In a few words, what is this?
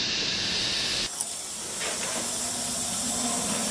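background noise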